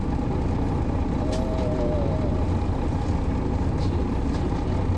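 Cabin of a 2002 MCI D4000 coach with its six-cylinder Detroit Diesel Series 60 diesel engine running at a steady low rumble under road and cabin noise. A few faint clicks or rattles come through.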